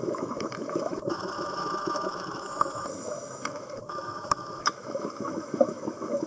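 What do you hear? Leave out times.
Underwater sound of a scuba diver's regulator breathing.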